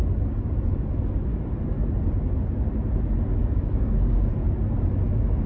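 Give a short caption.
Cabin noise of a 2019 Corvette Z06 with its supercharged 6.2-litre V8, cruising along the road: a steady low rumble of engine, tyres and wind heard from inside the car.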